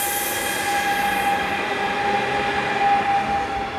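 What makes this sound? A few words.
freight train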